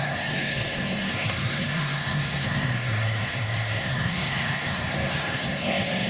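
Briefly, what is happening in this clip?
Electric dog-grooming clippers buzzing steadily as they clip the coat on a dog's hindquarters and hind leg, the buzz wavering a little as the blade works through the hair.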